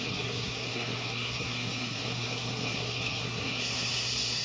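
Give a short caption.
Belt grinder running with a steady electric-motor hum while a carbon steel knife blade is sharpened on its abrasive belt.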